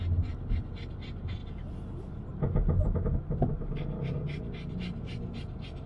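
Dog panting rapidly, about four breaths a second with a brief pause partway through, over the low rumble of the car driving.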